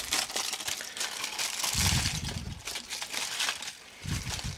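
Old, charred aluminium foil crinkling and crackling as it is handled and pulled off a sooty barbecue plate. Two dull knocks come about two seconds in and again about four and a half seconds in.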